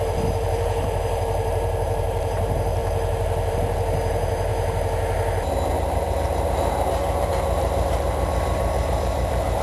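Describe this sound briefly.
Freight train moving slowly: autorack cars roll by with a steady rumble, and the diesel locomotive's engine runs as it draws near.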